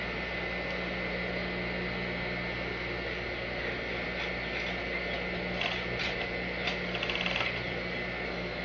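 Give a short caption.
Hercules industrial overlock (serger) machine running steadily, a constant motor hum with a high whine, as it sews bias binding onto a fabric edge through a folder attachment. A few short louder bursts stand out from the hum.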